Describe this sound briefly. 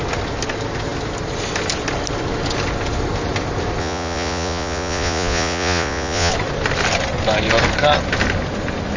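Steady engine and road noise of a moving car heard from inside.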